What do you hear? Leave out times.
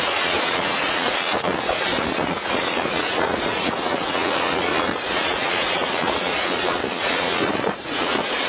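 Tornado wind and driving rain.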